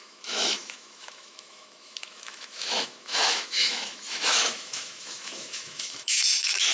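Flour tortilla rubbing and rustling under the hands as it is folded and rolled around a lettuce filling on a plate: several short swishes, the loudest near the end.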